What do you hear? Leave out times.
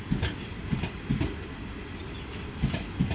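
Indian Railways Jan Shatabdi Express chair-car coaches rolling past at speed, a steady rumble with the wheels clattering over the rail joints in repeated groups of clicks.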